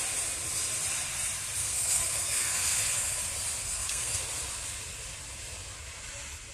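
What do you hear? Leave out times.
Gulfstream G650ER business jet's twin Rolls-Royce BR725 turbofans running steadily as the jet rolls on the runway, a deep rumble under a broad jet hiss.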